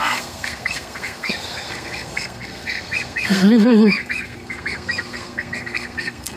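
Half-grown ducklings peeping over and over, several short high calls a second. About halfway through there is one brief, louder and lower-pitched sound.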